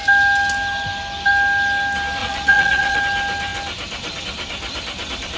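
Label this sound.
car starter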